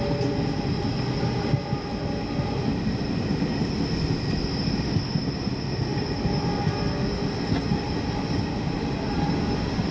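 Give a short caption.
Indian Railways passenger train running on the rails, with dense wheel-and-coach rumble throughout.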